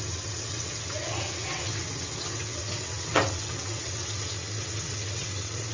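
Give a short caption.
Sliced onions and green chillies frying in oil in an aluminium pot, a steady sizzle.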